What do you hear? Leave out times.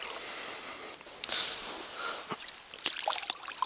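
Water trickling and splashing.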